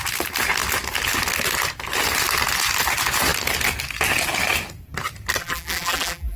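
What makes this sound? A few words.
wrapper and paper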